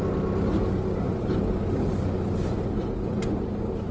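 Vehicle engine and road noise heard from inside the cab while driving, a steady low rumble with one faint click about three and a half seconds in.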